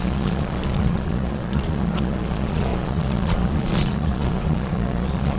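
Boat engine idling with a steady low hum, with a few brief hissy clicks over it, the clearest about three and a half seconds in.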